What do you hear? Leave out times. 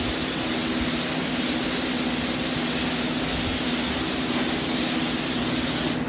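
Gravity-feed air spray gun hissing as it sprays a light coat of gold pearl paint onto a helmet, with several brief breaks in the hiss.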